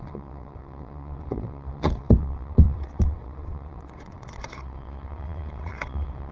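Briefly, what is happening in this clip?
Peel-and-stick butyl flashing tape being handled and pressed down on a roof: scattered crinkles and scrapes with a few sharp knocks.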